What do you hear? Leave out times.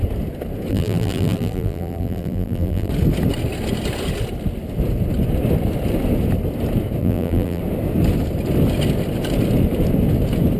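Wind rush and the low rumble of a downhill mountain bike's tyres and frame over a rough dirt trail at speed, picked up by a helmet-mounted camera, with faint knocks from the bumps.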